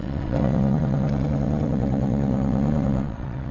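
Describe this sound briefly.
Detroit Diesel Series 60 straight-six diesel in a Freightliner Classic XL, heard from inside the cab, pulling the truck up to speed.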